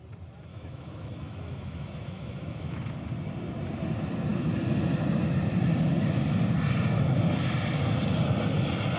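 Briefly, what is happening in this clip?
Jet engine noise from a Batik Air Boeing 737-800 landing and rolling along the runway.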